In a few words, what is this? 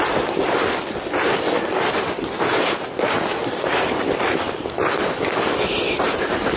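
footsteps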